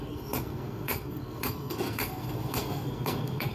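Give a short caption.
Hand hammer striking a red-hot thin steel rod on a small steel anvil block.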